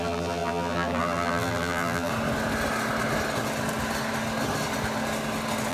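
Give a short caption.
Toro Ultra corded electric blower vac running in vacuum mode, sucking up dry fallen leaves.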